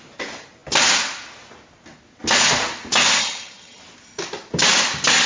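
Pneumatic nail gun firing five times, sharp shots each with a short hissing fade: one shot, then two pairs, as chair rail moulding is nailed to the wall. Lighter clicks come just before the first shot and the last pair.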